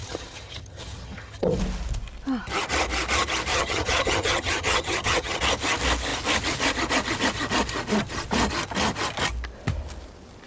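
A hand pruning saw cutting through a dead log, with fast, even back-and-forth strokes for about seven seconds before stopping. A heavy wooden thump comes about one and a half seconds in, just before the sawing starts.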